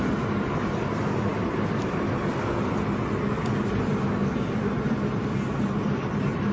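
Steady engine and road noise from a moving vehicle on the road, a constant low hum with no change in pace.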